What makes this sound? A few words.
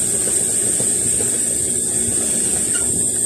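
scissors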